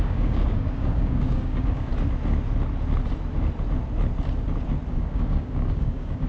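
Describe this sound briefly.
Steady wind rumble on the microphone and road noise from riding, with no clear engine tone standing out.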